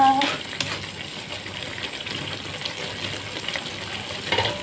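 Water spinach stir-fry in oyster sauce sizzling and bubbling steadily in the pan.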